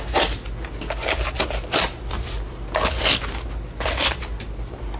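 Styrofoam inserts being pulled out of the battery slots of a DJI Matrice 600 drone frame: a series of short, irregularly spaced scrapes as the foam rubs free of the slots.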